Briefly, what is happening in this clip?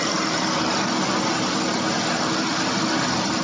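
Pet food extrusion line machinery running: a loud, steady mechanical hum and hiss with a low drone.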